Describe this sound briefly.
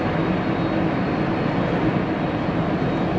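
Jet airliner engines running steadily: a dense, even rush of engine noise with a thin, steady high whine over it.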